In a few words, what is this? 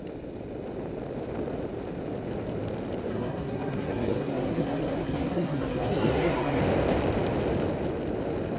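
wind noise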